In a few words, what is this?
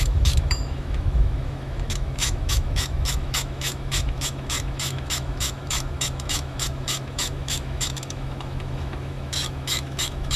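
ratchet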